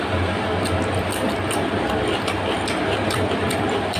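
Eating sounds from someone eating curry and rice by hand: scattered, irregular small wet clicks from chewing and lip smacking, with fingers working the rice, over a steady low hum.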